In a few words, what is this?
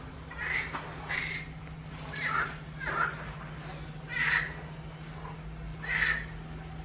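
animal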